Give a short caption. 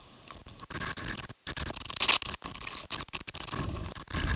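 Wind-driven rain and spray crackling and pattering directly on the camera's microphone, a dense run of irregular small clicks. It grows louder.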